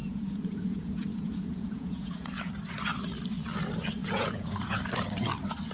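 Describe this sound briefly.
Five-month-old deerhound puppies growling steadily in play, with scattered scuffling and clicks as they tussle.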